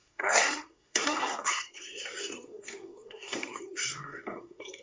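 A spatula stirring thin curry gravy in a kadhai: a string of short scrapes and wet swishes against the pan, the loudest in the first second, over a faint steady hum.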